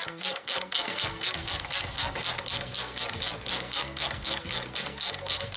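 Hand ratchet with a long socket extension clicking steadily, about six clicks a second, as it runs a bracket bolt in snug but not fully tightened.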